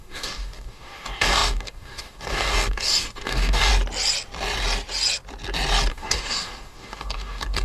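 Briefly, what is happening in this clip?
Round chainsaw file rasping across the cutters of a 3/8-pitch chainsaw chain in a steady series of hand strokes.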